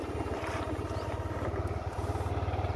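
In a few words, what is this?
engine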